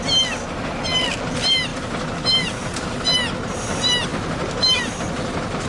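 An injured young kitten mewing over and over: short, high-pitched cries, each rising and then falling, about one every three-quarters of a second.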